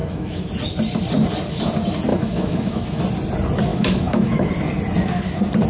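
A new rubber-and-plastic window weatherstrip being pressed by hand onto a car door's top edge, with a few light clicks and knocks as it seats, the sharpest about five and a half seconds in.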